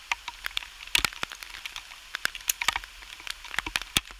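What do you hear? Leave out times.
Rain: drops landing in irregular sharp clicks and crackles over a light, steady hiss.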